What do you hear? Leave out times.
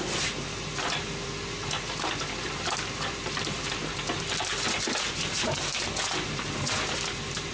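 Tofu in sauce simmering in a frying pan over a gas burner, with scattered small pops and ticks.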